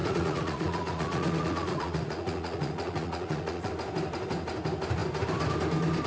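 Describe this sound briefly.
CNY E900 computerized embroidery machine stitching a design: a fast, even run of needle strokes under a thin motor whine that steps up and down in pitch several times as the hoop moves.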